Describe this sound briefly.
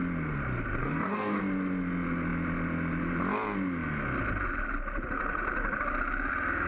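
Trail motorcycle engine being ridden over a dirt trail.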